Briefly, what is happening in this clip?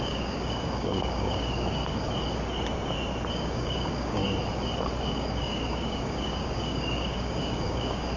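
Crickets and other night insects chirping steadily in the dark.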